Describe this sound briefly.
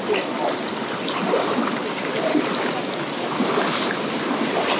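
Mountain stream water rushing over rocks: a steady wash of running water with faint scattered ticks and splashes.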